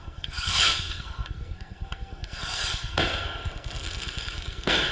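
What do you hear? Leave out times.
Aerial fireworks.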